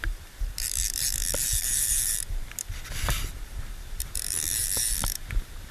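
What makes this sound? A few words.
fly reel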